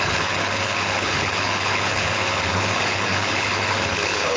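Army 6x6 cargo truck engines idling steadily while the trucks stand hitched for a tug of war, not yet pulling.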